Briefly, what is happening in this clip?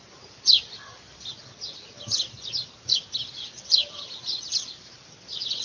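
Small birds chirping.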